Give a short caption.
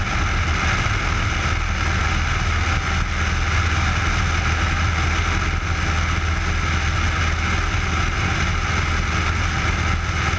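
Piper J-3 Cub's engine and propeller running at full power on the takeoff roll and climb-out: a loud, steady drone.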